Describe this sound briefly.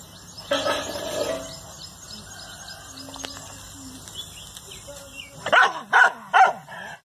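Dogs barking at their own reflections in a mirror, in short bursts of two to four sharp barks with pauses between.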